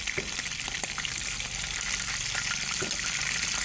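Chicken leg pieces sizzling steadily in hot oil in a non-stick frying pan, with a few clicks of a metal spatula against the pan as they are turned.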